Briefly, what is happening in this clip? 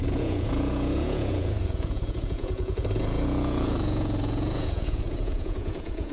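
Motorcycle engine running under changing throttle on a rough dirt track, its pitch rising and falling, with scattered sharp knocks.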